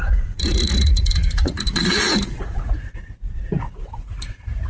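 Spinning reel's drag buzzing as a rapid stream of clicks with a high whine for about two seconds, starting about half a second in, as a hooked, hard-pulling fish takes line. A low rumble lies under it.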